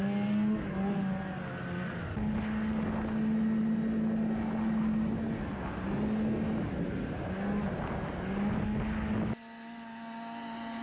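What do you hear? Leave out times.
Arctic Cat 370 two-stroke snowmobile engine heard from the rider's seat, revving up and down again and again as the throttle is worked through the trees.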